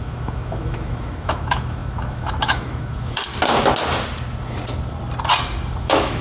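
Scattered metal clicks and clanks as a clutch spring compressor is cranked back counterclockwise to relieve the spring pressure on a Polaris RZR XP Turbo primary clutch, and its parts are handled. There is a louder clatter about halfway through and a short ringing clink near the end, over a steady low hum.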